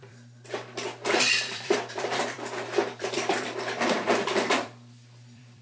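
Small plastic toy pieces clattering and rattling as they are handled and set down on a table, a dense run of clicks and knocks starting about a second in and stopping shortly before the end.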